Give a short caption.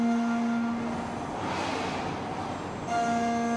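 High-speed milling spindle of a Huron KX 50 machining centre driving an end mill through an aluminium block: a steady, high-pitched cutting whine.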